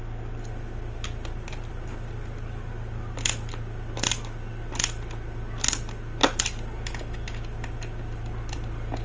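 Screwdriver driving a self-tapping screw into a plastic Tamiya RC gearbox housing: faint ticks, then a string of sharp clicks and creaks from about three to seven seconds in as the screw binds. The screw turns out to be a little too long for the hole.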